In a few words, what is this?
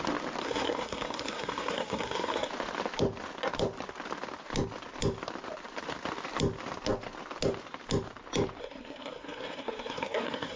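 hammer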